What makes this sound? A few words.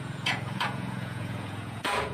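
vehicle engine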